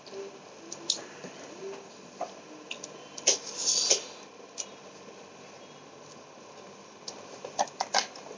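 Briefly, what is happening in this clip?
Close-up eating sounds of a person eating rice and vegetable curry by hand: scattered wet chewing clicks and lip smacks.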